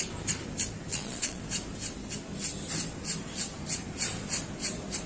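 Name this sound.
safety razor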